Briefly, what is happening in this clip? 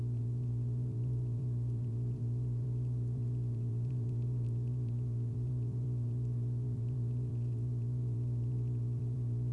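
A steady, unchanging low hum with many overtones above it, like electrical mains hum.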